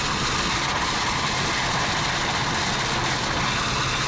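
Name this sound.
steam whistle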